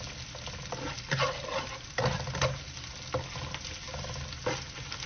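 Food sizzling in hot oil in a non-stick wok while a spatula stirs it, with several scrapes and knocks of the spatula against the pan.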